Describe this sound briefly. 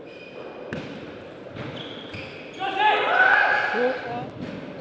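Table tennis ball clicking sharply off rubber-faced bats and the table in a series of rallies. Louder bursts of voices rise between points.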